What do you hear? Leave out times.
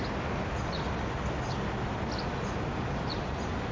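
Steady roar of city traffic.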